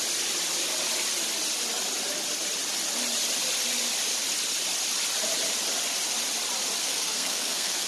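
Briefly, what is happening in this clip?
Underground waterfall inside a cave, its falling water making a steady, unbroken rush.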